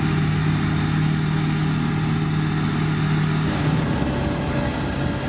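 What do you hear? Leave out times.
Diesel engine of a LiuGong motor grader running under load as its front blade pushes gravel, a rough low rumble.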